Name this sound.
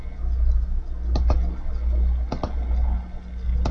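computer mouse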